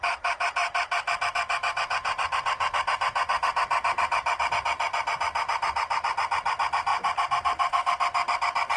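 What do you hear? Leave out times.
Simulated steam-engine chuffing from a G scale model steam locomotive.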